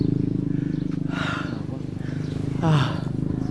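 Men panting hard, out of breath from running, with heavy breaths about a second and a half and two and a half seconds in, the second ending in a short falling grunt. A steady low hum runs underneath.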